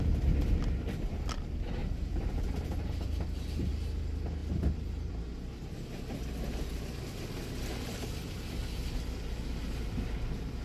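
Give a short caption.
Steady low rumble of a car in motion, with scattered light clicks.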